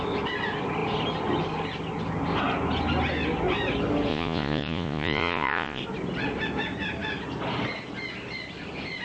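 A cageful of budgerigars and lovebirds chattering and chirping continuously, many calls overlapping, with one louder squawk a little past halfway.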